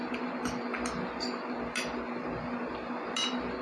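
Metal spoon and fork clinking and scraping against a plate while eating, a series of light, irregular clinks with the two loudest near the end.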